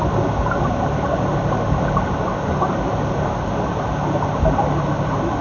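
Muffled underwater noise heard through an action camera's waterproof body: a steady low rumble with faint scattered ticks, and little high sound.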